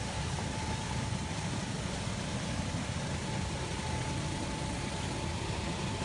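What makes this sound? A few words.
tractor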